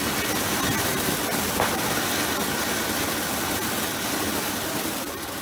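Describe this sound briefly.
Ground fireworks fountain hissing steadily as it sprays sparks.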